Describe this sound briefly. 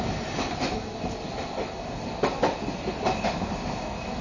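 Fukui Railway Fukubu Line train running at speed, heard from inside the car.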